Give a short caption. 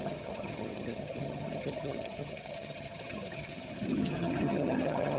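Scuba diver's exhaled breath bubbling out of the regulator underwater.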